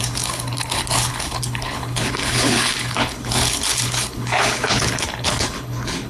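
Small plastic zip-lock baggies crinkling as they are handled and gathered up, in soft, uneven rustles.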